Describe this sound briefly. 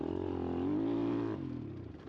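Daytona 190cc four-valve single-cylinder pit-bike engine under way, the revs rising and falling as the throttle is worked.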